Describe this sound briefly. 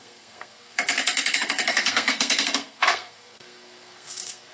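Cordless impact driver driving screws through pine seat slats into the chair's log frame.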